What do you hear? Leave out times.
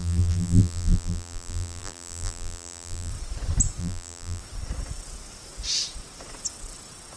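Insects droning steadily in a high pitch.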